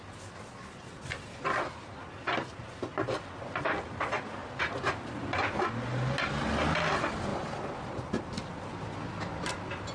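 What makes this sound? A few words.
rolling pin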